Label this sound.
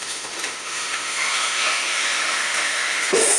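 waffle maker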